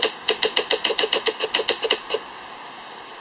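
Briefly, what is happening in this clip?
A series of sharp clicks or taps over a steady faint hiss.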